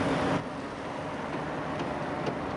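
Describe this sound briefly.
Boeing 787 Dreamliner's turbofan engines in reverse thrust as the airliner rolls out along the runway after touchdown: a steady rushing jet noise.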